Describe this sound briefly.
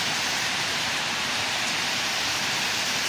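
Heavy rain falling steadily, an even hiss of a downpour.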